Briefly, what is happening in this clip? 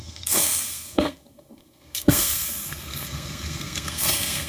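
Four sharp, separate knocks over a low steady rumble.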